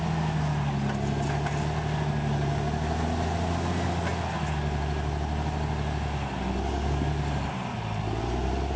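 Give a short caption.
Caterpillar D6R XL bulldozer's diesel engine working hard as the blade pushes soil and boulders, its pitch repeatedly sagging under load and picking up again.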